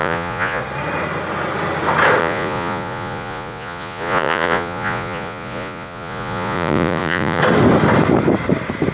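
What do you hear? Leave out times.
Hitachi tracked excavator's diesel engine running under load while its bucket tears at a large tree stump, with a string of loud sharp cracks and spells of dense crackling as roots and wood break.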